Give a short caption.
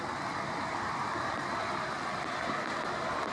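Steady rushing background noise, like distant road traffic.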